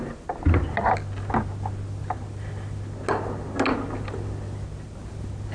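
Steel spanner and screwdriver clinking and scraping against the shock absorber's top-plate nut: a brief scrape, then a handful of sharp metal clicks. A low steady hum sets in about half a second in.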